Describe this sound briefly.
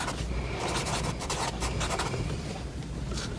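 Black Sharpie marker writing on a paper pad: faint scratching of the felt tip, in short runs of quick strokes as words are written out.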